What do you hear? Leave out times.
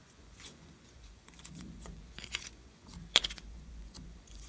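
Hands squishing and pulling slime and picking at small plastic toys and glitter: an irregular run of short sticky tearing sounds, crackles and sharp clicks.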